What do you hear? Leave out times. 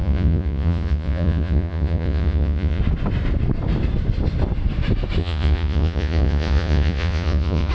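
Narrow-gauge steam train heard from a moving open car.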